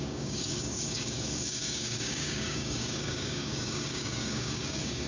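Steady hissing at a freshly brazed joint on a freezer's copper refrigerant line, swelling for a couple of seconds after the start, over a low steady hum.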